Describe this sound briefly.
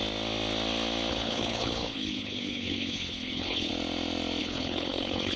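Honda dual-sport motorcycle engine heard from the rider's seat.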